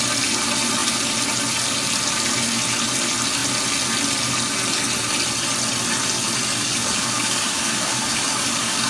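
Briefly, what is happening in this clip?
Water spraying steadily from a shower-style hose nozzle into a large stainless steel brewing kettle, splashing onto the water already in the bottom as it fills.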